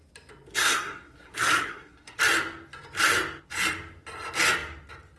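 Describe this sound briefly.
Rotary tool with a small grinding stone running against the cast wrench, a steady high whine, grinding off casting marks.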